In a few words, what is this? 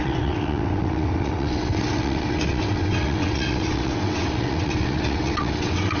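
hum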